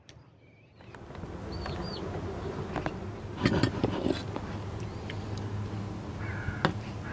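Outdoor ambience: a few short bird chirps over a steady low background, with scattered light clicks and knocks, a small cluster of them about halfway through.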